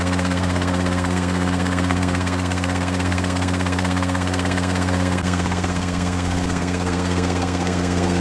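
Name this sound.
helicopter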